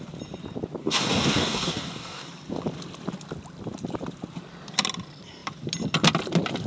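A lobster trap is pushed over a boat's bow and hits the water with a loud splash about half a second in, then its line runs out over the rail with a run of knocks and clatters near the end.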